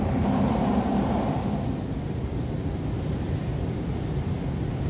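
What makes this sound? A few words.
workshop hum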